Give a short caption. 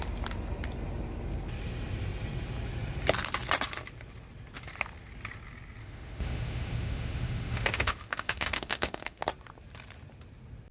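A car tyre rolling slowly over brittle objects and crushing them: a series of sharp cracks and crackles over the low rumble of the car.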